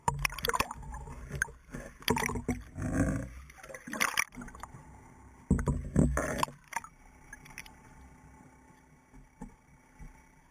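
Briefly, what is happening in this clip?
Underwater sound through a camera's waterproof housing.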